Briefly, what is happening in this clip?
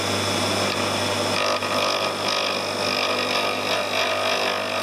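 Single-phase 5 hp electric motor spinning a laminated plywood drum on its shaft while a hand-held tool cuts the wood to true it, a steady motor hum under loud scraping of wood.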